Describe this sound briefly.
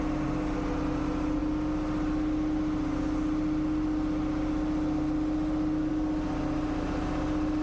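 1975 Ford 550 backhoe's diesel engine running steadily at working revs.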